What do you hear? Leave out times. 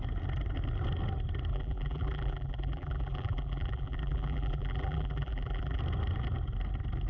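Race car engine running hard at a fairly steady pitch, loud and unbroken with a heavy low rumble, from a Predator 400 class car in a heat race.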